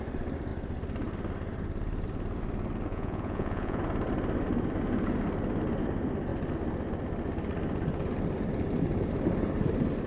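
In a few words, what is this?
snowmobile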